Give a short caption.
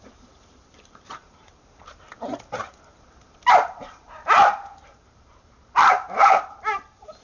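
Kelpie-mix dog barking at a lawn sprinkler: two pairs of short, sharp barks.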